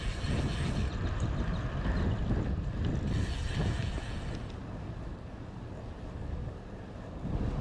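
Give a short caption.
Wind buffeting the microphone of a rider on a moving bicycle, a loud, steady low rumble, with a few short stretches of brighter hiss.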